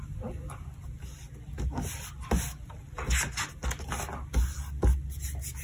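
Paper rubbing and rustling as a hand presses and smooths a glued paper cut-out onto a journal page, with a few soft taps.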